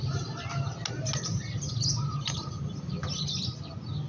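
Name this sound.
songbird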